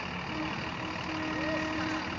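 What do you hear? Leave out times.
School bus engine running at low speed as the bus rolls slowly past, a steady low rumble.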